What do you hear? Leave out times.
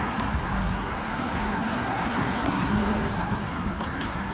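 Road vehicles passing.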